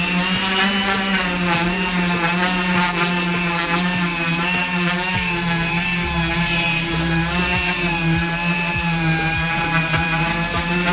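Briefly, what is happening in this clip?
Random orbital sander starting up and running steadily, sanding the old finish off a wooden dresser top.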